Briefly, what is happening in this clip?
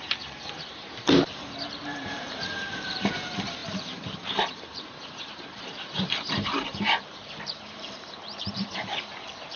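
Kitchen knife cutting raw fat on a wooden cutting board: quiet slicing and rustling broken by a few sharp knocks on the board.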